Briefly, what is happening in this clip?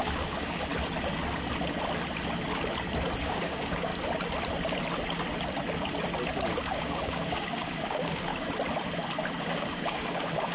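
Small waves lapping against a concrete pier edge: a steady watery wash full of little splashes.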